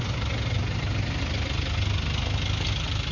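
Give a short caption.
Off-road car's engine running steadily with a constant low drone, without revving.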